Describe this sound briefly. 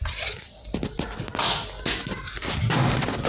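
A quick, irregular series of sharp knocks and clatters with swishing noises in between.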